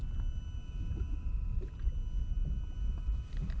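Steady low rumble of wind and water around a small boat drifting on open water, with a few faint steady whining tones above it.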